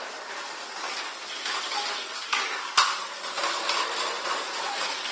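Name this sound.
toy wheels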